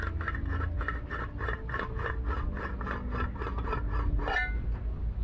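Hand snips cutting a slot into the rim of a thin steel food can: a rapid run of short metal-on-metal strokes, about five a second, with one sharper, louder stroke near the end.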